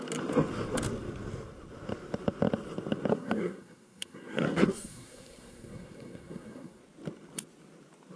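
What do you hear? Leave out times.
Knocks, clicks and scrapes of a fishing rod and gear being handled in a plastic kayak.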